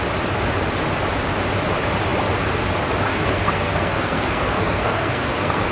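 Steady rushing of river water flowing past, with one small click just before the end.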